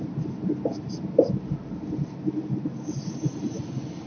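Marker pen on a whiteboard: a series of faint, short scratching strokes as letters and a line are written, with a slightly longer scratch about three seconds in.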